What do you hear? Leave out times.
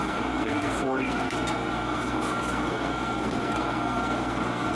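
A metal lathe starts after a few knocks and runs with a steady whine from its gears while a three-quarter-inch drill bit is fed from the tailstock into the spinning aluminium workpiece.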